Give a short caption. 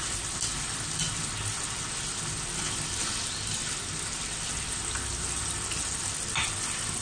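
String beans and pork simmering faintly in sauce in a nonstick frying pan while a spatula stirs them.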